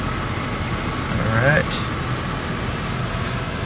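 Steady rush of a 2015 Buick LaCrosse's air-conditioning blower inside the cabin, with a faint steady whine over it. A brief human vocal sound comes about halfway through.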